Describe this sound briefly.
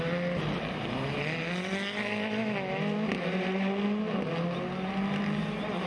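Rally car engines at full throttle, revving up through the gears with sharp drops in pitch at each shift and repeated rises and falls as the cars accelerate and slow for the corners.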